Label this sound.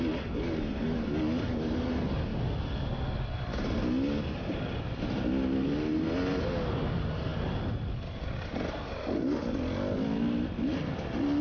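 dirt bike engine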